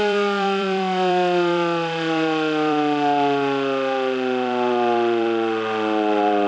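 Electromechanical warning siren winding down, its several-note tone sliding slowly and steadily lower in pitch.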